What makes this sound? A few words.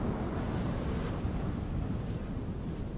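ocean waves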